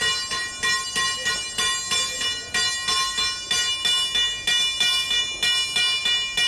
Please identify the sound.
Sound effects > Objects / House appliances
Artisan hammers Bronze, Marrakesh, Morocco. Recorded with a phone.